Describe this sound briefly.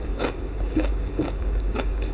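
Close-miked chewing of baked eggplant pizza with a soft white topping, full of sharp wet mouth clicks and smacks at an irregular pace. A steady low hum runs underneath.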